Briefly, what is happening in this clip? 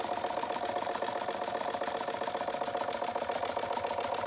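Bing Vesuv toy steam engine, about 1903, running steadily under steam: a fast, even ticking and chuffing from its small horizontal engine and flywheel.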